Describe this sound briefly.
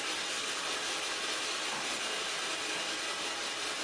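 Spirit box sweeping through radio stations, giving a steady hiss of static while the sitters wait for a reply.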